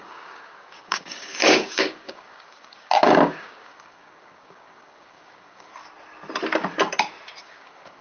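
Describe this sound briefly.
Kitchen scissors snipping through a long purple eggplant, slicing it into rounds: one crisp cut after another.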